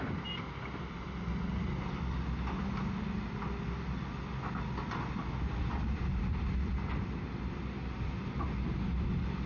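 Diesel engines of several hydraulic excavators working, a steady low rumble that swells and eases as the machines dig under load, with a few faint knocks.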